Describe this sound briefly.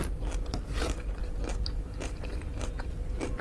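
Close-miked chewing and mouth sounds of a person eating handfuls of mansaf rice with yogurt sauce, with frequent irregular wet clicks and smacks. A faint steady hum runs underneath.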